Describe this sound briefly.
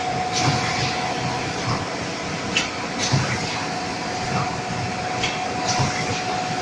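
An automatic cup-filling packaging machine running: a steady whine under a constant stream of mechanical clicks, clacks and low knocks from its moving parts.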